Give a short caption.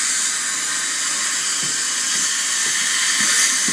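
Steady high hiss of dental equipment working in a child's mouth: the air-driven handpiece and suction. It grows slightly louder.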